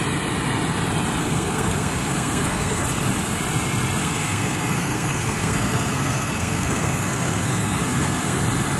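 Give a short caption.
Mr Light 2 white hand flare burning with a steady hiss of flame.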